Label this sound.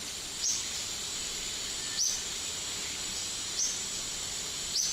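insects and bird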